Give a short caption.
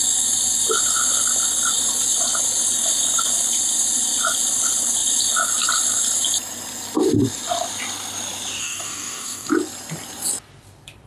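Water running from a handheld shower sprayer over a face at a barbershop shampoo basin, a steady spray with small splashes and drips.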